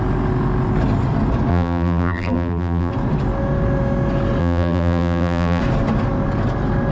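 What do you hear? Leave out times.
ASV RT-40 compact track loader's diesel engine running under load, heard from inside the operator's cab, with a hydraulic whine that comes and goes and a few rattles and knocks from the machine.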